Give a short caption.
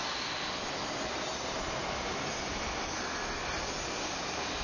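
Steady, loud rushing noise of running machinery, with no clear rhythm or pitch.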